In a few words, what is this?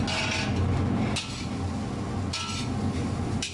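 wok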